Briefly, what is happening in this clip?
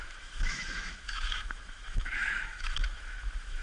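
Skate skis hissing over groomed snow.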